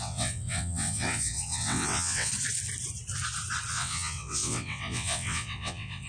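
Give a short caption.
A small dog panting while she scuffles with a soccer ball on dry grass, with scattered short knocks and rustles.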